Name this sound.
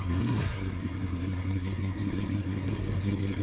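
motorcycle exhaust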